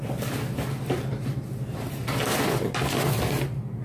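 Handling noise: rustling and soft knocks as things are moved and rummaged through, loudest in two bursts about two and a half and three seconds in, over a steady low hum.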